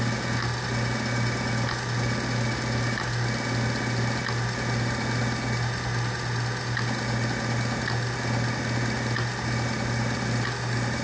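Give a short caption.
An opened floppy disk drive spinning a bare diskette out of its jacket while reading it.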